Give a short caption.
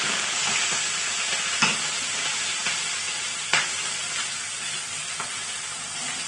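Tempering sizzling steadily in hot oil in a kadai: lentils, mustard seeds, ginger and green chillies frying for upma. A few sharp clicks come through the sizzle.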